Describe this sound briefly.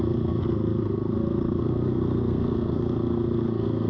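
ATV engine running steadily under part throttle, its pitch rising and falling a few times.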